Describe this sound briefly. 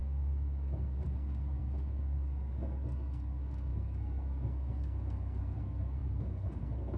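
Cabin sound of an SNCF B 82500 bi-mode AGC railcar running at speed: a steady low drone with a constant hum and scattered clicks of the wheels over the track.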